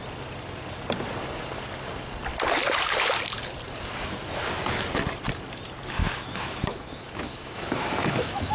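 A hooked trout splashing and thrashing at the surface beside a kayak, loudest about two and a half seconds in, with further splashes and scattered sharp knocks as it is played close to the boat.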